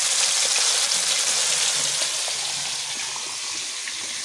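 Battered fish pieces deep-frying in hot oil in a kadhai: a steady sizzle that grows a little fainter over the last couple of seconds.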